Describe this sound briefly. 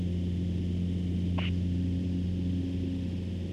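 The Cessna 150's four-cylinder Continental O-200 engine and propeller running steadily in flight, heard from inside the cabin as a constant drone.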